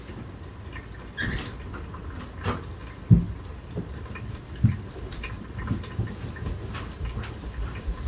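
Rainwater dripping in irregular single drops over a faint hiss of light rain, heard from indoors through a window; two drops about three and four and a half seconds in land as louder low taps.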